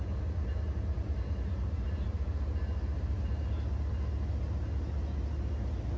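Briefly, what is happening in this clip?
A train running by the station.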